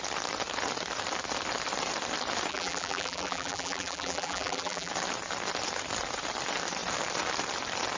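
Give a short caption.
Steady rain falling on open lake water: a dense, even hiss of countless small drops splashing on the surface.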